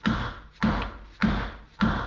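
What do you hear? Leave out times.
Mallet striking a wooden block held against a Vault oil-bath hub cap, driving the cap into the trailer hub.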